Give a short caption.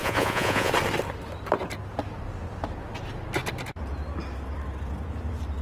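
A spoon sprinkling salt over eggplant wedges in a plastic bowl, with a few sharp clicks.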